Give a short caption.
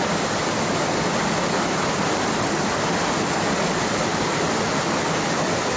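Stream water rushing steadily through a narrow rocky channel.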